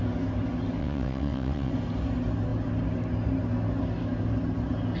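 Steady low mechanical hum with a few fixed low tones, unchanging throughout.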